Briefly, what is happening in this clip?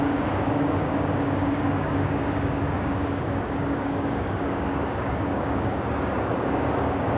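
Jet airliner engines during climb-out after takeoff: a steady, loud rumble with a held tone.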